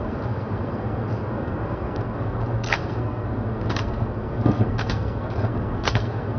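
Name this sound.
drill rifle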